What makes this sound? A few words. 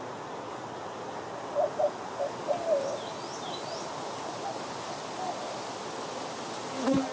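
honeybee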